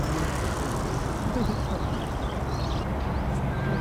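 Steady background rumble and hiss with faint voices in it.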